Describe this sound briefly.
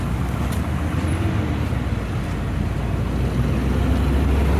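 Road traffic passing close by: motorcycle and car engines.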